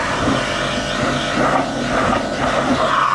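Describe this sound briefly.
Kärcher pressure washer running, its motor giving a steady whine under the hiss of the water jet spraying a fibreglass boat deck; the spray noise swells and dips as the lance is moved over the deck.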